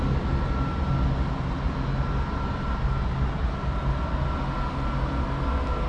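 Semi truck's diesel engine running steadily with an even low hum, a thin steady high whine over it.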